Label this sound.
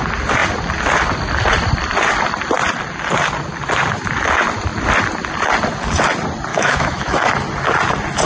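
footsteps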